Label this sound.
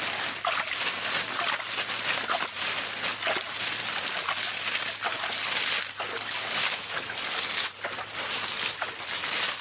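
footsteps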